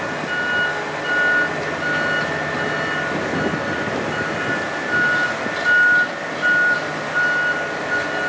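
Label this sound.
crane alarm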